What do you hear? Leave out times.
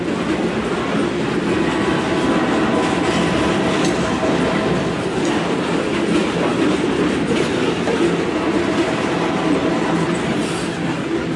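Freight train of open-top phosphate hopper cars rolling past: a steady rumble of steel wheels on rail with clicking over the rail joints.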